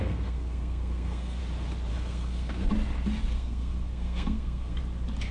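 Steady low room hum with a few faint knocks and rustles. A low thump about two and a half seconds in is the loudest sound.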